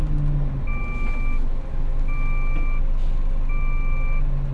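Large truck's reversing alarm beeping, one beep about every second and a half, each a little under a second long, while the truck backs up. The steady low rumble of its diesel engine runs underneath.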